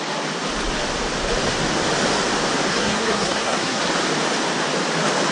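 Small sea waves washing and splashing against shoreline rocks: a steady rush of water.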